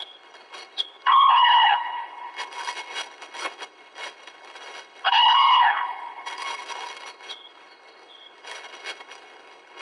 Sirutėnai, Lithuania, two cranes
A pair of cranes (Grus grus) welcoming fellow fieldrecordist...